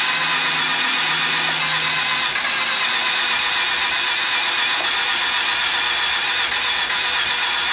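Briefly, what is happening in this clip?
Starter motor cranking the flooded, low-compression 1.3-litre rotary engine of a 2011 Mazda RX-8 in clear-flood mode: a steady, unbroken whine that goes on without the engine catching.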